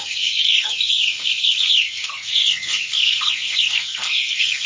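A brood of month-old chicks peeping continuously: many short, high, downward-sliding peeps overlapping one another.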